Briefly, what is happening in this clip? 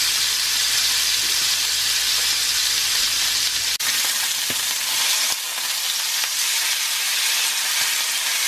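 Beef steaks sizzling in hot oil in a frying pan.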